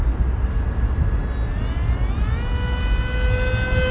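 Electric motor and pusher propeller of an RC flying-wing jet whining in flight. The whine rises in pitch about two seconds in, then holds a steady high note while growing louder as the plane comes closer, over a low wind rumble on the microphone.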